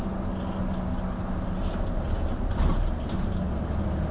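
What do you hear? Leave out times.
Hino RG coach's diesel engine and road noise heard from inside the cabin while driving: a steady low rumble.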